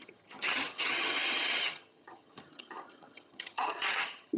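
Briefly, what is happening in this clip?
Cordless drill-driver spinning out the side-cover bolts of a 156FMI motorcycle engine.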